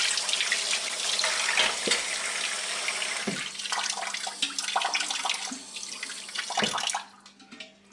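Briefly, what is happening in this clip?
Kitchen tap running steadily into a sink while baby potatoes are washed and scrubbed by hand under the stream.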